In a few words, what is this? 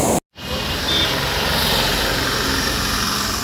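surf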